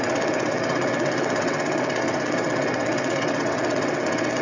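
Super 8 film projector running, its claw and three-blade rotating shutter making a steady, rapid, even mechanical clatter with a faint motor hum, at about 16.66 frames per second.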